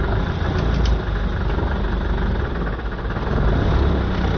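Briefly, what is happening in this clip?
Mercedes-Benz Unimog engine running steadily, heard from inside its cab as the truck crawls over a rough, rocky track.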